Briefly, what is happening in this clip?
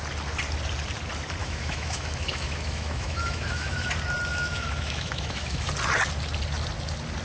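Water trickling and splashing in a garden fountain, over a low steady hum.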